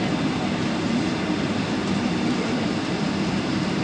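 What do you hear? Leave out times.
Steady cabin noise of a Boeing 757 taxiing: the engines at low taxi power, the cabin air and the low rumble of the rolling airframe, heard from a seat over the wing.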